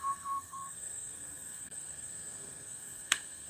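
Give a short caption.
Steady high-pitched drone of insects throughout. Over it come scattered light clicks and taps as the brush cutter's gearbox head is handled.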